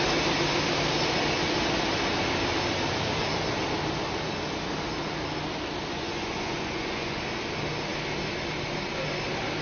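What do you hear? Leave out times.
Steady roar of a ship's engine-room machinery running, with a low hum under it.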